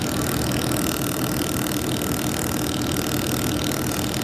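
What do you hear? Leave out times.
Handheld laser welding machine running with a steady hum and hiss while it welds a continuous seam along a sheet-metal corner joint.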